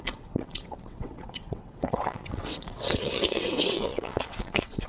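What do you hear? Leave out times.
Wet eating sounds of blood sausage in sauce: chewing, sucking and lip smacks heard as many quick wet clicks.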